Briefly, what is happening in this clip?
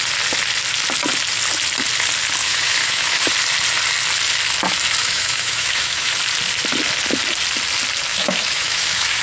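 Chicken legs frying in hot oil in a steel wok.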